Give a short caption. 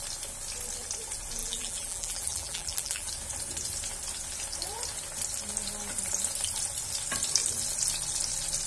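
Hot oil sizzling and crackling steadily around aloo tikki (potato patties) frying in a kadhai.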